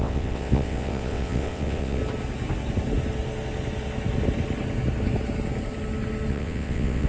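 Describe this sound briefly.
Engine of a self-propelled heavy-haul trailer's power module running steadily with a steady whine.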